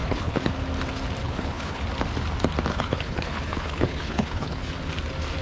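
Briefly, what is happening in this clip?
Rain falling on an umbrella: many sharp single drop taps over a steady hiss of rain, with a low steady hum underneath.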